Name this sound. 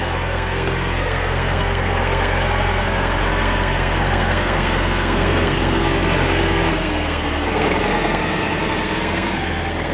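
tractor engine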